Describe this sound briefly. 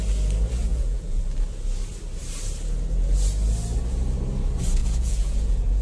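Interior sound of a Mahindra Marazzo's 1.5-litre diesel engine and the road, heard from inside the cabin while driving, with a heavy low rumble throughout.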